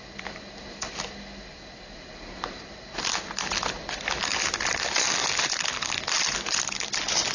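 Clear plastic bag crinkling as it is handled, a few faint clicks at first, then crackling steadily from about three seconds in.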